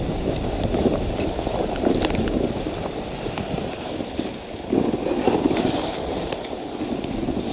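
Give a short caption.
Dog sled runners sliding over snow, making a steady scraping rumble that swells and dips with the terrain, mixed with wind buffeting the microphone.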